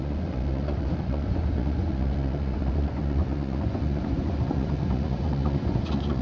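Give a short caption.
Kobelco SK220 crawler excavator working: its diesel engine runs steadily under hydraulic load, swelling slightly as it digs and slews.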